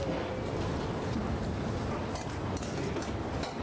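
Lamb ragout sizzling in a hot pan as wet fettuccine goes in, a steady loud hiss, with a few light metal clicks from tongs against the pan in the second half.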